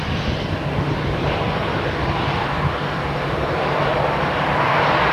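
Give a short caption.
Jet engines of a Peach Airbus A320-214, its CFM56-5B turbofans running on the runway: a steady rush of jet noise.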